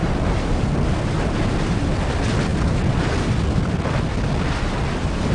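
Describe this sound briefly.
Nyiragongo's lava lake churning with a steady, deep rumble.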